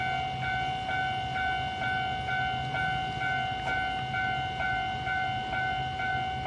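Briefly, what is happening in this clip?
Taiwan Railways EMU800 electric multiple unit braking to a stop.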